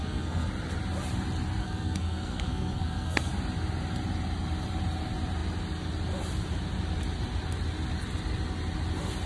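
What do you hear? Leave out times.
Steady low hum and hiss of background noise, with a few faint clicks from the e-bike's shifter and cables being handled.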